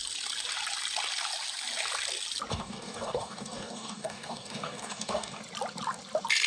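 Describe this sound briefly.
Water pouring and splashing over a lump of raw meat being rinsed by hand above a metal colander, irregular and spattering.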